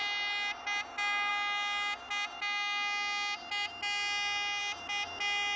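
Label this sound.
fire engine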